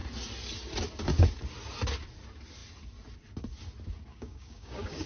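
Cardboard box being handled and pulled open: rubbing and scraping of cardboard with several knocks, the loudest about a second in.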